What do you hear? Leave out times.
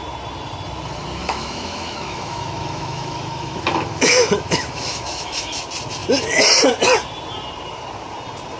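A person coughing.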